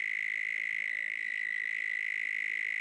Loud cicada @ garden in Almada. Recorded with Zoom H6 XY stereo mic.